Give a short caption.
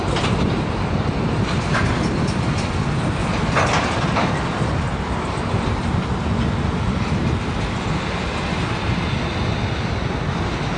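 Mixed freight cars rolling across a steel trestle: a steady rumble and clatter of wheels on rail.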